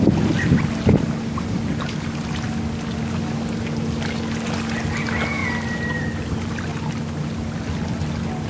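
Small river boat's engine droning steadily as it motors past, a steady low hum with a clear pitch. Wind buffets the microphone at the very start, a single knock comes about a second in, and a faint high whistle sounds near the middle.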